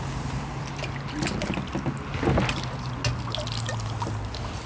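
Water splashing and trickling mixed with short clicks and rustles of fishing gear being handled at the water's edge, over a low steady hum that fades near the end.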